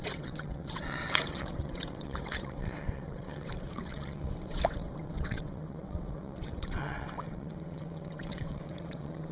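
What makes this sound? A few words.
water splashing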